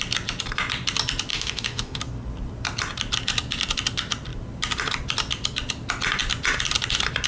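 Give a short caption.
Typing on an Exclusive E6.5 custom mechanical keyboard with tactile Cherry Ergo Clear switches on 52 g springs, a brass plate and GMK keycaps.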